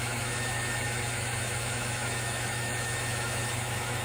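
Steady blower hum of an embossing heat tool left running to warm up, an even whirring noise with a low hum under it.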